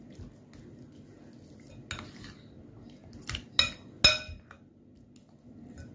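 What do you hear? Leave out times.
Spoon stirring a thick beef marinade in a glass bowl, with scattered clinks of the spoon against the glass.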